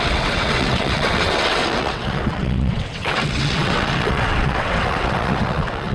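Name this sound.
wind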